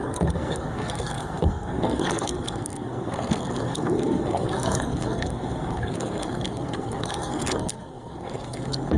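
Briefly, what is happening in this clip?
Kayak paddling: water swishing and dripping around the paddle and hull.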